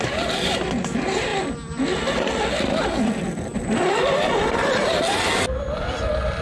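A 1/10-scale RC crawler truck's electric motor and gearbox whine, the pitch rising and falling with the throttle as the truck drives over loose soil. Near the end the sound cuts abruptly to a quieter, steadier motor whine.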